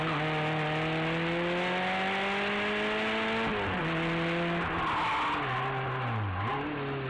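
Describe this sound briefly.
Renault Clio 1.8-litre 16-valve four-cylinder engine at racing revs from on board, climbing in pitch through the gears on each straight and dropping sharply at each shift and braking point.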